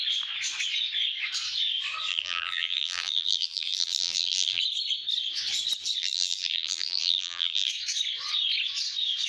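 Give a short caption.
Many budgerigars chattering and chirping together in a continuous, dense warble of high chirps and short twittering notes.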